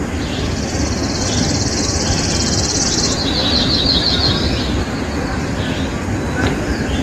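A small songbird singing a fast, high trill for about three seconds, ending in a short run of separate, slightly lower notes, over a faint low background hum.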